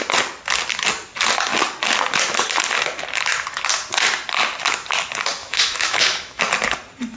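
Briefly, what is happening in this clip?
A sealed packet of Hảo Hảo instant noodles being squeezed and crushed by hand.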